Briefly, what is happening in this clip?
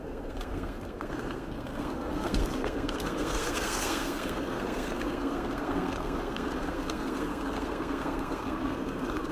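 Steady rolling noise of a bicycle ridden along city streets, tyres and wind.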